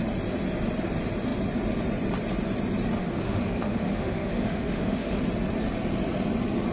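Steady hum of street traffic, engines running, with a couple of faint clicks.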